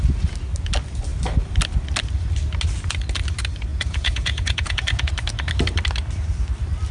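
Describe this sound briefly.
Knife cutting into a banana leaf stalk to shape it into a basting brush.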